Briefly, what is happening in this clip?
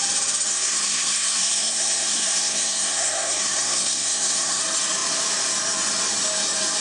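Band saw cutting through a metal casting that a robot holds against the blade: a steady, loud hiss with faint whining tones.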